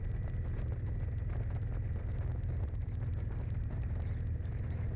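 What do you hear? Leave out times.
Steady low rumble of a vehicle driving at speed on a highway, road and engine noise mixed with wind buffeting the microphone.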